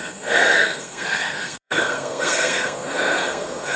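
A person breathing hard from climbing a very steep slope, quick breaths about two a second. The sound drops out briefly near the middle.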